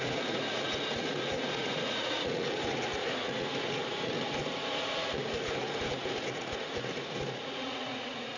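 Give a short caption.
Gorenje MGA M202 electric hand mixer from the 1980s running with its beaters whipping cream in a plastic bowl: a steady motor whine over the churning and ticking of the beaters in the cream and against the bowl.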